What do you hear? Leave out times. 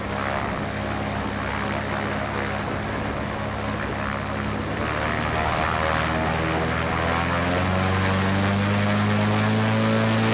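Chevrolet automotive engine on an aircraft engine test stand, running and turning a propeller just after start-up. Its pitch steps up as it is throttled up.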